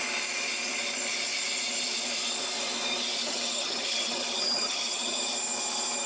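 Band saw running and cutting a wooden board: a steady hiss of the blade working through the wood, easing slightly near the end.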